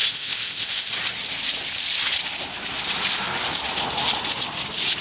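Propane wand torch hissing steadily as its flame is played over the carved letters of a wooden sign, charring the wood.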